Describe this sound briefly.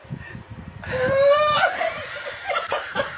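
A man laughing hard.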